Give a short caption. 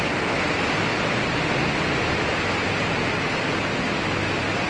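Heavy thunderstorm rain pouring down in a steady, even hiss.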